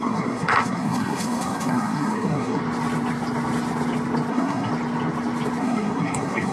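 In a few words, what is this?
hum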